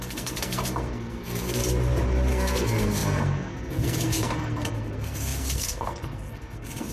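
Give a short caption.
Chef's knife slicing through a raw onion held in the hand: a series of faint, crisp cuts, with onion pieces dropping into an empty stainless steel pot.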